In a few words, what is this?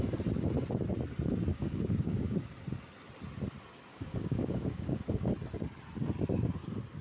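wind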